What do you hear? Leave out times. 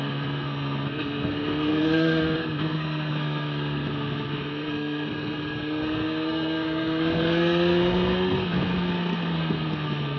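Motorcycle engine at track speed heard from on board, its pitch falling as the bike slows for corners and rising again under acceleration, several times over.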